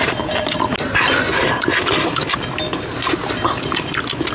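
Close-up eating sounds: wet chewing and lip smacks, with irregular clicks and crackles of grilled fish being torn apart by hand.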